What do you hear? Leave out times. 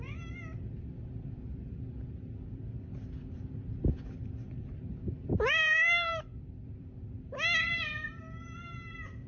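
Domestic cats meowing.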